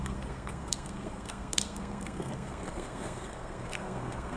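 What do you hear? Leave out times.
A person chewing food close to the microphone, with many short, sharp crunches and clicks scattered through, over a low, steady hum.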